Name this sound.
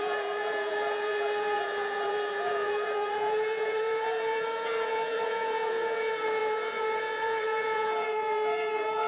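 siren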